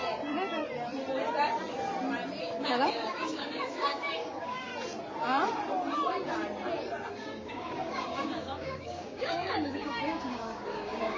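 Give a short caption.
A crowd of young children chattering and calling out at once, a continuous babble of small overlapping voices.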